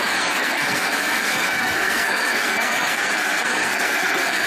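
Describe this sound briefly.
Handheld air blower running steadily, a constant rush of air with a faint high motor whine.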